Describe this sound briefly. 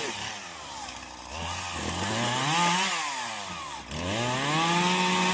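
Poulan Pro 5020 two-stroke chainsaw cutting pine branches.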